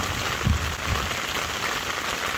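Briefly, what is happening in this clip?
Heavy rain pouring steadily onto a tarp and the surrounding forest leaves.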